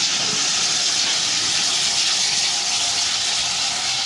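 Steam locomotive hissing: a loud, steady rush of escaping steam with no chuffing beat.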